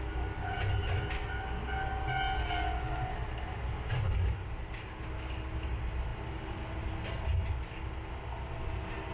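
Tsugaru Railway diesel railcar running along the track, heard from inside the car, its wheels thumping over rail joints about every three seconds. In the first few seconds a ringing tone from a level crossing's warning bell sounds as the train passes the crossing.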